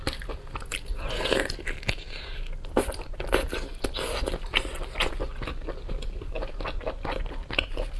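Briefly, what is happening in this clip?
Close-miked eating sounds: biting into and chewing chunks of spicy braised meat on the bone, tearing the meat off by hand, with many sharp crunches and clicks in quick succession.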